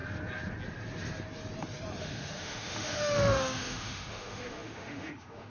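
Radio-controlled model aeroplane flying past, its motor and propeller note growing louder and then dropping in pitch as it passes, about three seconds in.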